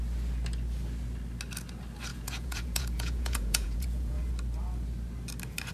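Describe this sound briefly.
Small screwdriver turning the bracket screws out of a plastic thruster mount: faint irregular clicks and ticks of the screwdriver and screws.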